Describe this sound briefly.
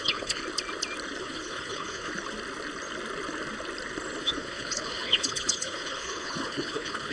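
Forest ambience.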